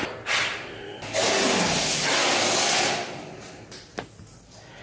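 A hissing scrape lasting about two seconds, then a single sharp click about four seconds in, as a blue drywall T-square is handled and laid on the bare concrete floor.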